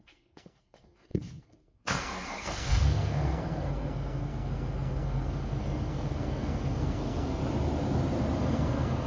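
A few light clicks and a sharp knock. About one and a half seconds in, the Chevy Express van's 5.7-litre V8 starts suddenly, flares briefly, and settles into a steady idle.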